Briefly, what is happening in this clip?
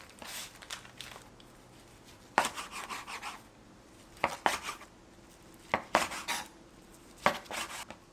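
Kitchen knife slicing a kimbap roll on a cutting board.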